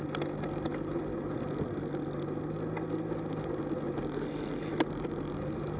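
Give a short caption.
Steady rush of wind and tyre noise picked up by a camera on a road bike, with a few sharp clicks.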